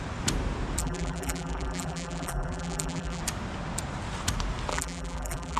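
Steady loud rush of a monsoon-swollen river and waterfall, with a heavy low rumble. Short sharp ticks come about twice a second over it.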